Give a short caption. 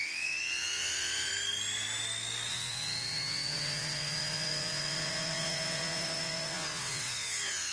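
XK K120 micro RC helicopter's brushless motor and main rotor spooling up on the bench.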